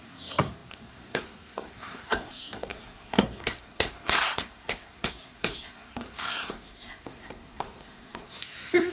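Hooves of a standing carriage horse and footsteps knocking on stone paving: sharp, irregular knocks about two a second, with a couple of longer hissing sounds around the middle.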